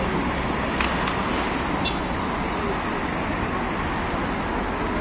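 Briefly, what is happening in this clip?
Steady road traffic noise from cars driving along a busy city street.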